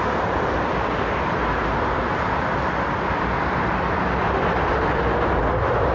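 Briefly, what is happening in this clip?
Jet engines of a Boeing 747-8 freighter.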